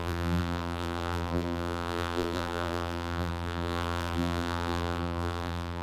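Water splashing and lapping in a dog swimming pool as a pit bull paddles, over a steady low hum.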